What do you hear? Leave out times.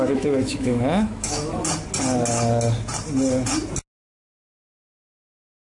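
A steel spatula scraping and stirring dry split moong dal (pasi paruppu) in a stainless steel kadai, quick repeated strokes as the dal is roasted on medium flame.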